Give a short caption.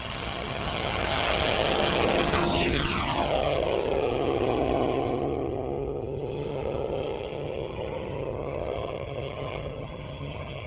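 JetCat turbine of a Krill Avanti S model jet at high power on its takeoff run, growing louder as it approaches.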